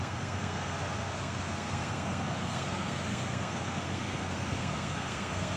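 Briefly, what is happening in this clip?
Heavy diesel engines of MAN TGS 40.440 6x6 trucks and a wheel loader labouring up a steep grade under a very heavy load: a steady, dense drone with a deep hum, growing slightly louder as the convoy climbs.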